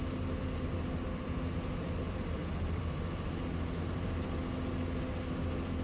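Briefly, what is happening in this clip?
Steady engine drone and road noise of a KSRTC Minnal express bus running at speed, heard from inside the passenger cabin. A constant low hum with a few steady tones holds even throughout.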